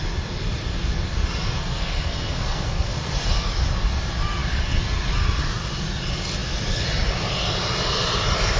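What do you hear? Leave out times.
Twin rear-mounted Rolls-Royce Tay turbofan engines of a Gulfstream IV (JASDF U-4) taxiing at low power.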